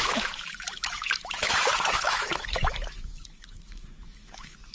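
Water splashing and sloshing as hands and a small cod churn in shallow river water while the fish is scooped back up for release. The splashing is loudest over the first three seconds, then settles to a light trickle.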